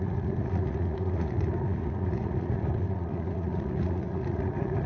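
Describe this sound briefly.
Motorcycle engine running steadily at road speed.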